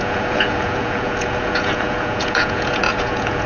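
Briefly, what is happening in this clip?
Eating sounds: scattered small clicks and smacks of chewing and biting on stewed chicken feet.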